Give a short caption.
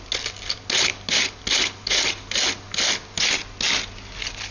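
Cabbage being shaved into very thin shreds with a hand-held metal slicer.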